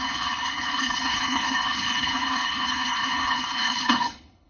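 Cordless drill spinning a diamond core bit through the bottom of a flower pot, a steady whine with a grinding hiss. A click about four seconds in, then the drill stops suddenly.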